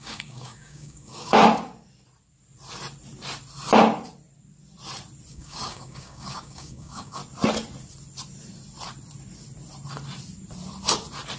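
Restored butcher's knife chopping down through thin wooden sticks on a board: two loud sharp chops, about one and a half seconds in and at four seconds, then lighter cuts with small cracking ticks and two more sharper chops later. The sound cuts off shortly before the end.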